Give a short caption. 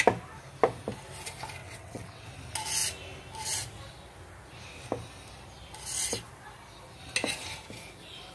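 Knife blade tapping and scraping on a round pastry board while cutting rolled dough into small squares and sliding the pieces apart: irregular sharp clicks, a few stronger taps among softer scrapes.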